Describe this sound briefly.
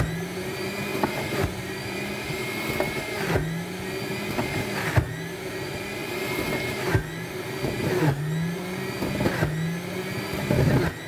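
Electric centrifugal juicer motor whining as it grinds beetroot.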